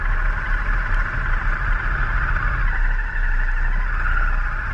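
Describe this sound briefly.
Motorcycle engine running as it is ridden, the note rising and falling with the throttle, with steady wind and wet-road noise on the bike-mounted camera's microphone.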